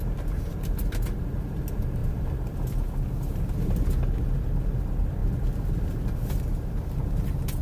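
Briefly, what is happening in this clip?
Car interior noise while driving: a steady low rumble of engine and tyres on the road, with a few faint clicks.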